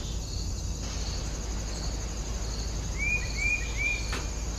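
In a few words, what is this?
insects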